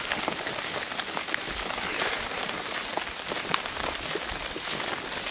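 Light rain pattering on an umbrella: a steady hiss dotted with many small, irregular drop ticks.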